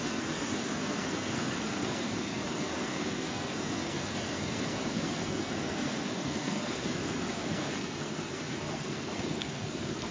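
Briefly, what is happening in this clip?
Steady rushing background noise.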